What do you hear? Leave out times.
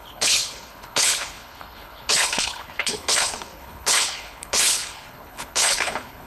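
Rifle fired in quick succession at small knock-down targets during a timed run.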